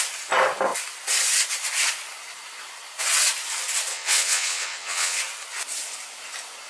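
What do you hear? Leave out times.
Kitchen handling sounds: a plastic food-storage container and kitchenware clattering.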